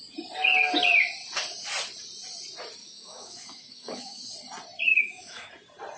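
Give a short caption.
Ambient birdsong.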